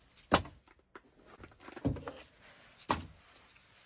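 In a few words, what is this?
firewood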